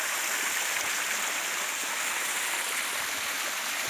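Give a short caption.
Water rushing and splashing down a narrow rocky channel in a small waterfall.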